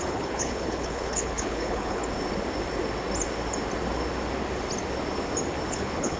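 Steady outdoor background noise by a river, with faint short high chirps scattered through and a thin, steady high whine for most of it.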